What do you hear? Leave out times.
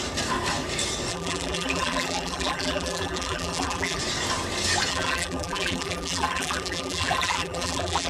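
Wooden spoon stirring pickle brine in a stainless steel bowl: liquid swishing, with many light taps of the spoon against the bowl as the canning salt dissolves.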